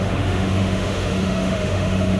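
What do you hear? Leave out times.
Rice combine harvester's engine running with a steady low drone that holds one pitch throughout.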